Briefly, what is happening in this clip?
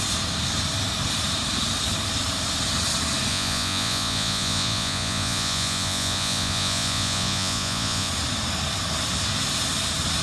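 Eurocopter EC135 helicopter's twin turbines and rotor running steadily on the ground after landing: an unbroken turbine whine over steady rotor noise.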